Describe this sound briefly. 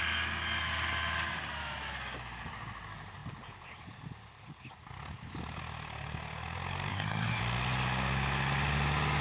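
Farm tractor's diesel engine working under load while pulling a disc harrow through tilled soil.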